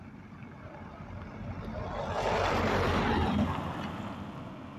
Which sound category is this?
Sound effects > Vehicles